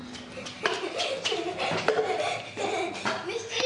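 People talking and laughing in a reverberant hall, with a laugh near the end.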